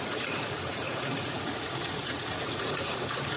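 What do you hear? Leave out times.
Ghevar batter deep-frying in hot oil in a steel pot, a steady bubbling sizzle.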